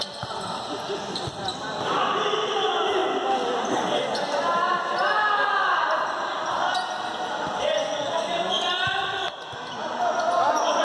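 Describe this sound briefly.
Futsal ball being kicked and bouncing on a hard indoor court, a few scattered sharp knocks in a large hall, under steady shouting from players and onlookers.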